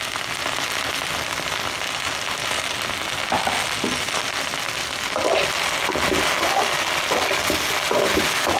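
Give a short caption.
Sliced okra frying in oil in a metal pan, a steady sizzle.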